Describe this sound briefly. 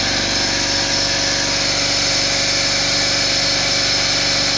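Bobcat 440B skid-steer loader's engine idling steadily, heard close to the engine compartment.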